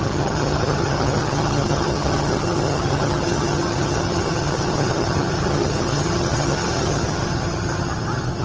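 Jet engines of the Indonesian presidential Boeing 737 running close by: a steady rushing noise with a faint hum, the low rumble growing stronger about six and a half seconds in.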